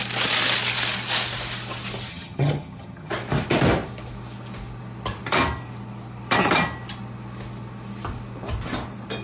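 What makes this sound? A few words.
plastic sheet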